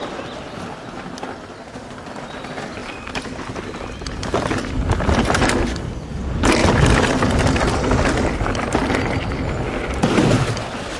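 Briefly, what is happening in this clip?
Mountain bike running down a rough, steep dirt trail: tyres rumbling over roots and rocks with the frame and chain rattling and clattering.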